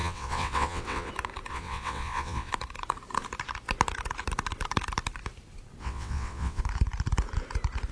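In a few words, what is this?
fingernail tapping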